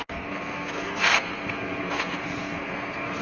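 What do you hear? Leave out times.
Flatbed tow truck's engine running steadily, a constant drone.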